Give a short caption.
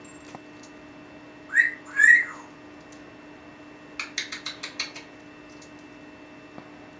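African grey parrot whistling and chirping.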